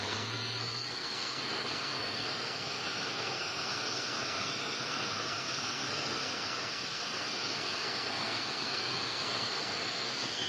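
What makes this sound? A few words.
jet engine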